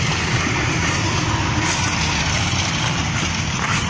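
Steady outdoor background noise that starts abruptly, with no clear single source.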